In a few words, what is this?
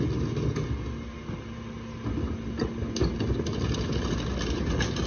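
garbage truck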